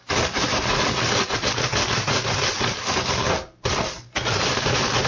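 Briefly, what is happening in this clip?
Wooden rolling pin rolled hard over a sealed zip-top plastic bag of graham crackers and vanilla wafers, the cookies crackling and crunching into crumbs as the bag crinkles. It comes in runs of rapid crackling with a few brief pauses between strokes.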